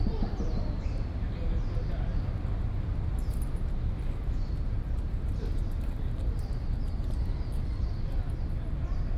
in the Park, Bird calls, Traffic Sound